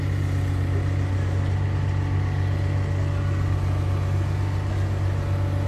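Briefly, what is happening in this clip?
An excavator's diesel engine runs steadily close by as its arm lowers a strapped burial vault into the grave.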